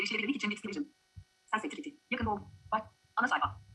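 Short, broken bursts of speech over a faint steady hum.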